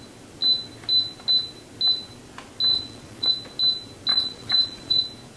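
Instant Pot Ultra's control panel beeping as its selection dial is turned to set the cooking time: about eleven short, high single-tone beeps at uneven intervals, with faint clicks from the dial.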